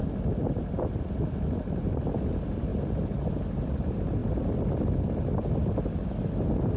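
Wind buffeting the phone's microphone: a loud, continuous low rumble that rises and falls with the gusts.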